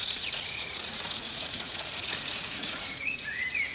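Woodland ambience: a steady background hiss with a few short bird chirps near the end.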